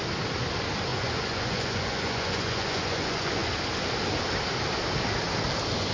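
Steady rushing of a small waterfall stream pouring over rocks.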